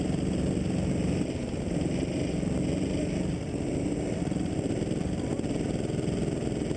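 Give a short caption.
Go-kart engine running steadily as the kart drives out of the pit lane and around the track, heard from on board the kart, with other karts running close by.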